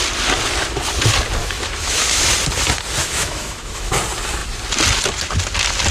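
Rummaging through trash in a dumpster: bags, paper and cardboard rustling and crunching, with scattered knocks as things are shifted.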